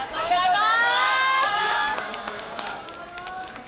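A loud, drawn-out shouted call that rises in pitch over about two seconds, followed by a quieter held voice, with scattered sharp taps in the middle.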